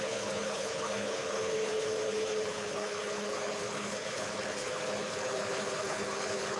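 Bridgeport J-head vertical mill's spindle running on its variable-speed belt drive, its steady whine sliding down in pitch about two and a half to three and a half seconds in as the speed is turned down toward low speed. A low throb repeats about twice a second underneath.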